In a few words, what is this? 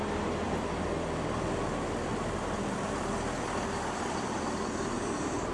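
train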